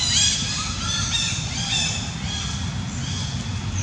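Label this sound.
animal calls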